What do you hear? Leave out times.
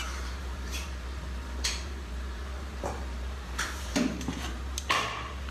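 Scattered clinks and taps of a metal utensil against aluminium bowls and a steamer pot as momo dumplings are filled and folded by hand, over a steady low hum.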